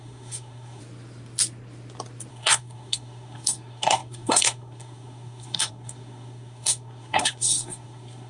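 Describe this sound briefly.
Foam adhesive dimensionals being peeled one by one off their backing sheet and pressed onto a cardstock tag: about ten short ticks and crinkles, irregularly spaced.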